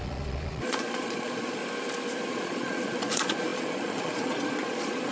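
A few sharp metallic clicks of small engine hardware (bolts and washers) being handled and set down, the loudest about a second in, over a steady faint shop hum.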